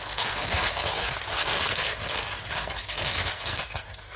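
Packaging crinkling and crackling as it is handled, in a dense run that stops near the end.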